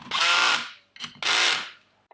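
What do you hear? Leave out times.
Cordless drill-driver running in short bursts.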